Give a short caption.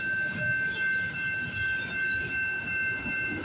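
Long freight train of autorack cars rolling steadily past a level crossing: a continuous low rumble of wheels on rail, with a steady high-pitched wheel squeal running over it.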